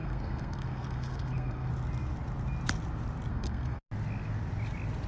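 Outdoor background of a low steady rumble with faint short bird chirps, and a sharp click a little over two and a half seconds in. The sound cuts out completely for a moment twice, at edits.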